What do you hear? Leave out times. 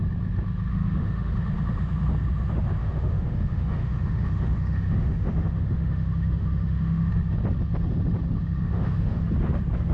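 John Deere 3140 tractor's six-cylinder diesel engine running steadily under way.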